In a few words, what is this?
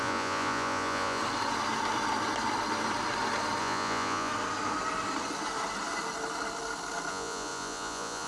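coffee grinder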